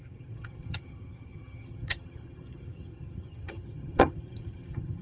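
A handful of sharp metallic clicks and knocks from hands working on the spark plugs and plug caps of a Yamaha two-stroke jet ski engine, the loudest a little past four seconds in, over a steady low rumble.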